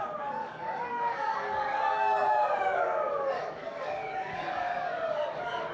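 Audience members imitating rooster crows, many voices crowing at once and overlapping for several seconds.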